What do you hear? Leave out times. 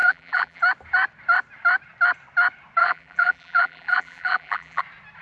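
Turkey yelping: a few scattered yelps.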